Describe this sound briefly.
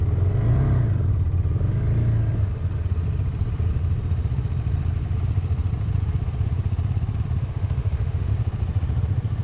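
KTM Adventure motorcycle's single-cylinder engine running steadily at low speed, with small rises and falls in pitch as the throttle is worked.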